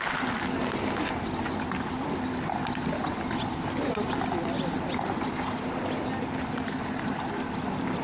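Scattered footsteps on a gravel path, with a sharper click about three and a half seconds in, over a faint steady low hum.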